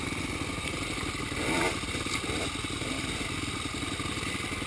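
Yamaha dirt bike engine idling steadily, with a brief small rise about two seconds in.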